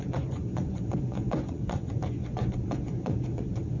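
Hands pressing and smoothing glued paper down onto a canvas: short, soft pats and rubs, irregular and about two a second.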